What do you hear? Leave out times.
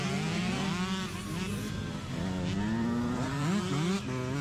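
Several small youth dirt bike engines revving at once, their pitches rising and falling over one another.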